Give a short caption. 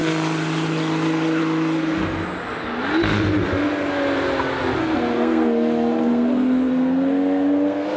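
BMW M2's turbocharged straight-six at race pace, revving up through the gears with sharp drops in pitch at each shift and when lifting off for corners, repeated over several bends.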